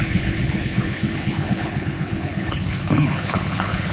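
A faint, steady low rumble of a small engine idling, with a few light clicks near the end.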